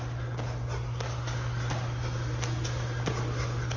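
Steady low hum of room background, with faint scattered light taps of bare feet stepping on a gym mat during shadow boxing.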